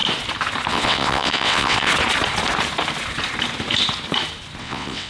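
Downhill mountain bike riding past over wet rocks and roots: a rush of tyre noise with sharp clattering knocks from the bike, loudest about one and a half seconds in and then fading.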